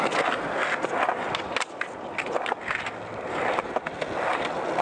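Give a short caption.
Skateboard wheels rolling on a concrete sidewalk.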